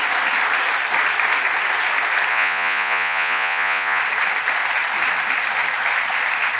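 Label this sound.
applause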